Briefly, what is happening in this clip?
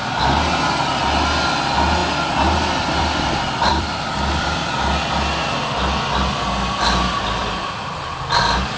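Diesel engine of a tandem-axle water truck running as it drives along a gravel road, with water spraying from its front spray bar onto the road.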